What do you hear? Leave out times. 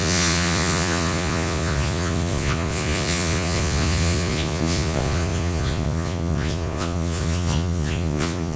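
Wire whisk stirring chicken broth into a flour-and-butter roux with onions in a stainless pan: steady wet stirring and sloshing, with a few light clicks of the whisk against the pan.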